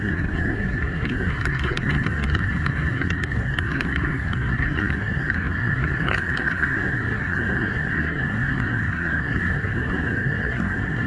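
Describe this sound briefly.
Steady wind buffeting and road and engine rumble picked up by a camera on a moving motorcycle, with a constant high hum and a few brief knocks from bumps in the road.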